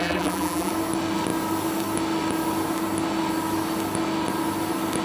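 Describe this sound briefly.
TIG welding arc on a low-frequency pulse setting.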